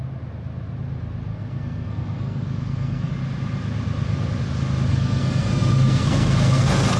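Diesel engines of approaching Norfolk Southern freight locomotives, a steady low drone that grows louder as the train nears.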